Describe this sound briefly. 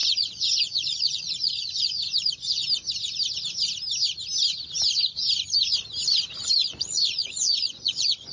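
Many baby chicks peeping at once in a brooder, a dense, unbroken chorus of high-pitched peeps that overlap, each falling in pitch.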